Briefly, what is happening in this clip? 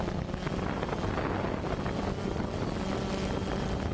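DJI Phantom quadcopter's four electric motors and propellers buzzing steadily, heard from the GoPro on the drone itself, with wind rushing across the microphone.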